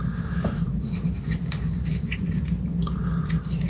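Small scissors faintly snipping a slit in a leathery snake eggshell, opening the egg at hatch time, in a few soft, scattered clicks over a low steady hum.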